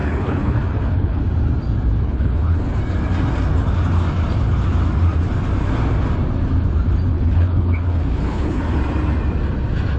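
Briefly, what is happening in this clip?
Double-stack intermodal freight cars rolling past at close range: a steady low rumble of steel wheels on the rails.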